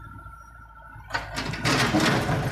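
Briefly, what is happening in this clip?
Komatsu mini excavator's engine running steadily with a high hydraulic whine.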